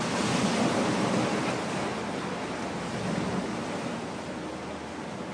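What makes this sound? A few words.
ocean waves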